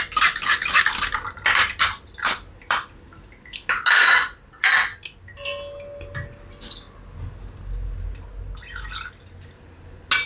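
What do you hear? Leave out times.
Steel ladle scraping and clinking inside a stainless-steel mesh strainer as bel fruit sharbat is pressed through it. A quick run of small scrapes and taps comes first.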